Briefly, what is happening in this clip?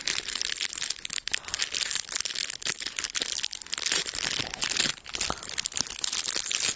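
A thin clear plastic bag holding an Easter egg's surprise toy being crinkled and torn open by hand.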